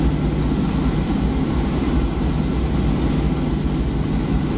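Boeing 737-800's CFM56 jet engines at low taxi power, heard inside the cabin over the wing: a steady low rumble.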